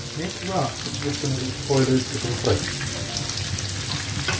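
Safi fish (rabbitfish) deep-frying in hot sunflower oil in a pan: a steady sizzle of bubbling oil.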